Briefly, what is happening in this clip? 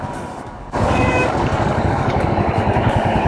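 Motorcycle engine running as the bike rides along, heard from the rider's seat.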